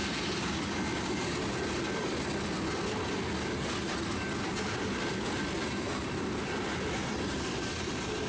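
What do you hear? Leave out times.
Freight locomotive's Nathan K5HL five-chime air horn sounding a chord.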